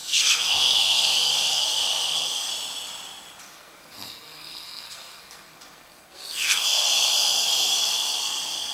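Two long exhalations, about six seconds apart, each starting suddenly and fading out over about three seconds, breathed out during deep hand pressure on the abdomen in a chi massage.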